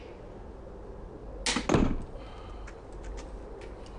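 Pistol crossbow firing: a loud snap of the string release about one and a half seconds in, then a second loud crack a split second later as the bolt strikes the target. A series of light clicks follows as the crossbow is handled and recocked.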